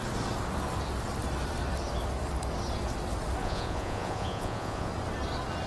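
Outdoor background noise: a steady low rumble with short, faint high chirps about every second.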